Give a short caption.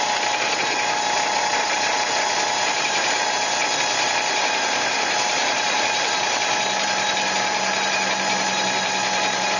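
Metal lathe running steadily as it turns a piece of steel railroad rail in its chuck: a continuous mechanical gear noise with a steady whine through it.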